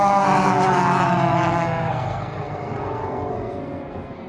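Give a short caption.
Formation of Pitts Special aerobatic biplanes flying past, their piston engines and propellers droning.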